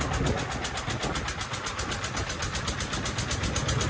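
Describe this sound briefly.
Three-wheeled công nông dump truck's 33-horsepower single-cylinder diesel engine running as the truck drives along, a steady rapid chugging.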